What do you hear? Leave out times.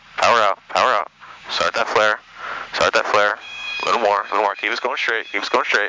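A person talking over the aircraft intercom nearly throughout, with a low engine hum beneath.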